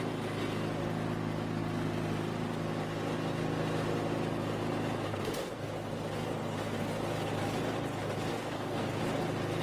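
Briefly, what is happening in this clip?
Toro snowblower's small gas engine just started on choke with the throttle at the rabbit setting.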